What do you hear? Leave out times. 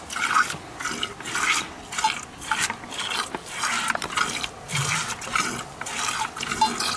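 A cow being milked by hand.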